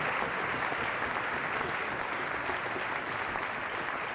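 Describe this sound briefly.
A large audience applauding.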